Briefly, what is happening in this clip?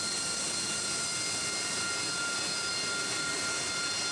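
Harrier II's Pegasus turbofan running on the ground: a loud, steady jet whine made of several high tones over a rushing hiss.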